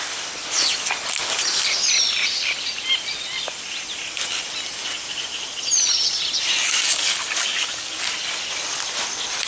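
Rustling and sharp knocks of a hand and jacket sleeve brushing and tapping against a phone's microphone, with two loud clicks, one about a second in and one near the end. A bird gives two short falling calls in the background.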